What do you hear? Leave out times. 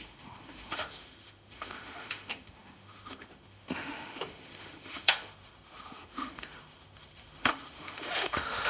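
Small metal parts clicking and knocking as a carburetor is fitted back onto a Honda generator's engine by hand.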